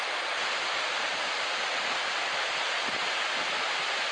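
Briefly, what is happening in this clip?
Steady, even hiss of ocean surf washing ashore.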